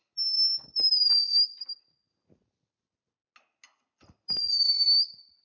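Morse taper No. 5 hand reamer squeaking twice as it is turned by wrench in the bore: two high squeals about a second long, each falling slightly in pitch at the end, with light clicks and a sharp click near the end. The squeak is the sign of the reamer not yet cutting evenly all the way around the taper.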